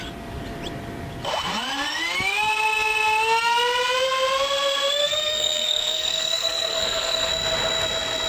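Four 55 mm electric ducted fans of an RC C-17 Globemaster model spooling up for the takeoff run: a high whine starts about one and a half seconds in, rises steeply in pitch, keeps climbing more slowly, then holds at a steady high pitch at full throttle.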